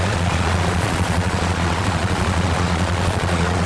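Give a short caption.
An ATV engine running steadily, its low pulsing hum under a constant hiss.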